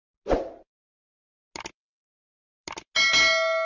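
A short thud, then two pairs of quick clicks, then a bell struck once near the end, ringing out with several steady tones and slowly fading.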